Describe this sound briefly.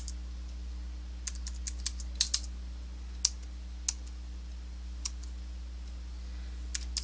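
Computer keyboard keystrokes in short bursts separated by pauses, as account numbers and amounts are typed in, over a faint steady electrical hum.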